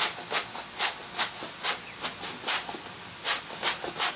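Hand bellows puffing air in a quick run of short hisses, about three a second, blowing loose sand out of a sand-mold cavity before the mold is closed.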